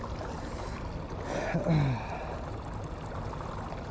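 Steady rushing of a small stream over a riffle. About halfway through, a man gives a short wordless vocal sound that falls in pitch.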